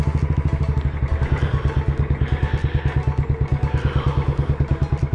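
Motorcycle engine running at low road speed, heard from the rider's seat, with a steady, rapid low beat from its exhaust.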